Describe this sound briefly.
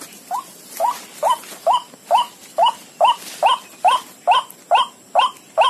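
White-breasted waterhen (ruak-ruak) calling.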